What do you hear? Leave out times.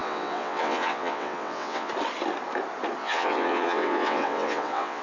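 A plastic ball rolling around the track of a plastic ball-track cat toy as a cat paws at it, with a scatter of sharp knocks.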